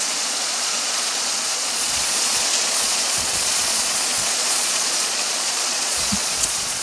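Ciuriși (Romanian fried-dough pastries) deep-frying in hot oil in a pan: a steady sizzling hiss, with one brief pop near the end.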